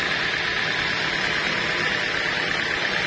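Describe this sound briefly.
Band sawmill running and its blade sawing through a teak beam: a steady, even hiss over the machine's drone.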